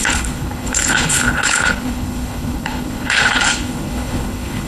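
Light clicks and clinks of a pocket watch's bezel and its broken glass crystal being handled. One click comes at the start, a quick cluster about a second in, and a short burst of clinks a little past three seconds.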